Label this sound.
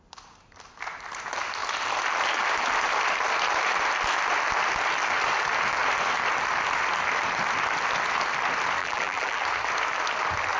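audience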